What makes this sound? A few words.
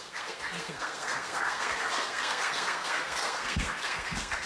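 applause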